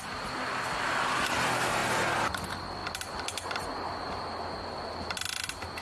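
A bicycle drivetrain clicking over and over as the pedals turn, in scattered runs that grow into a rapid burst near the end. This is a fault that comes from where the crank turns. A loud rushing noise builds over the first two seconds and cuts off suddenly.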